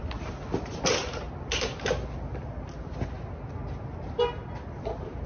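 Low wind rumble on the microphone, with a few sharp clacks as golf clubs knock together in a golf bag while an iron is drawn out; the loudest clack comes about a second in. A brief squeaky tone follows a little after the middle.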